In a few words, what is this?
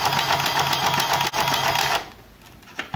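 printer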